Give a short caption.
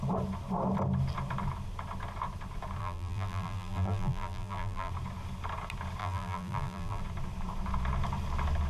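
A vehicle on a wet road: a steady low rumble of engine and tyres, with scattered clicks and knocks over it.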